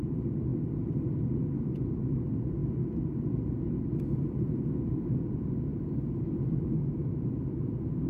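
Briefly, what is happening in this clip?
Jet airliner cabin noise heard inside the cabin while climbing after takeoff: loud, even low engine and airflow noise, with a faint steady high tone over it.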